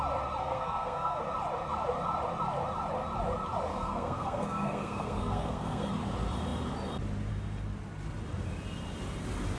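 Emergency vehicle siren in a fast yelp: quick falling pitch sweeps, about four a second, cutting off about seven seconds in. Road traffic rumbles underneath.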